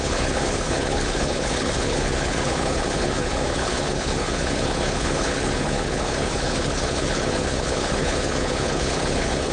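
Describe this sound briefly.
1987 VW Vanagon's gasoline engine idling steadily with a ballast resistor in the ignition coil circuit. The resistor has stopped the coil multi-striking, so the engine runs better and smoother instead of misfiring.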